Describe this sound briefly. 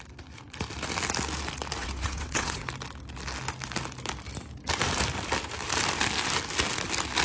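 Clear plastic packaging bag crinkling as it is handled and smoothed flat.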